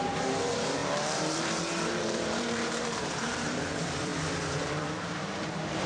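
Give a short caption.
Several banger racing cars' engines revving as they race, their pitches rising and falling over one another.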